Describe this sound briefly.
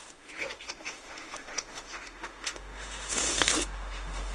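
Close-miked eating sounds of cold mul-naengmyeon noodles.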